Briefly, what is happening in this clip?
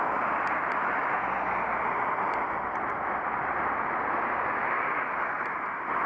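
Steady rushing noise of riding a bicycle on tarmac, heard on the rider's camera.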